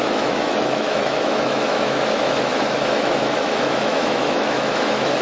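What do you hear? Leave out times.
Motorboat engine running steadily underway, a constant drone over a steady rushing hiss.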